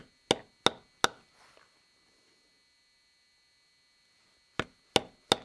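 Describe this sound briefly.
A mallet striking a basketweave stamping tool into leather on a stone slab.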